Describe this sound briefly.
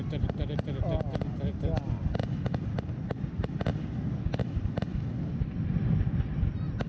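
Aerial fireworks display: shells bursting in a continuous run of bangs and crackles, with people's voices in the background now and then.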